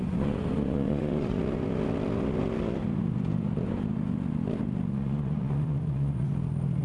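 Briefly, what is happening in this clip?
Honda Click scooter engine running through an aftermarket Akrapovic exhaust with its dB killer removed, under way.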